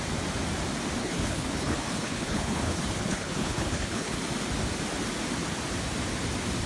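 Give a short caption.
Floodwater rushing over a dam spillway: a steady, even rush of water noise.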